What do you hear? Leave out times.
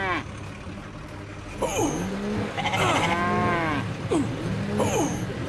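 Farm-animal calls, a cow mooing and goats bleating.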